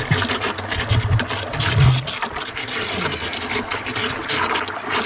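Water gushing into a concrete stock water trough, a steady hiss, with a few dull low knocks in the first two seconds.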